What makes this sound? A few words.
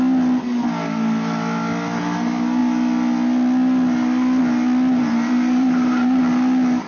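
car engine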